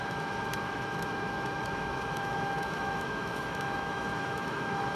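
Electric blower fan on a coal forge running steadily, a constant whine over the rush of air being forced through the fire. A few faint ticks come through now and then.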